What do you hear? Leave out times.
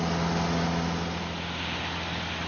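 Finn bark blower truck running steadily: its John Deere diesel engine and air blower make a continuous drone.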